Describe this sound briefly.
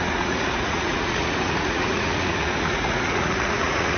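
Steady splashing of fountain jets falling into a shallow pool, with the hum of road traffic underneath.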